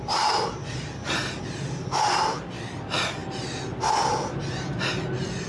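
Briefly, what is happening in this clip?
A man's forceful breathing.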